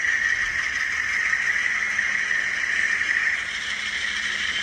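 Diesel engine sound of a model GE AC4400CW locomotive, played through its small onboard speaker and running steadily as the locomotive moves slowly.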